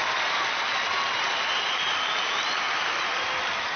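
A large concert audience applauding and cheering, steady throughout, with a few whistles over the clapping.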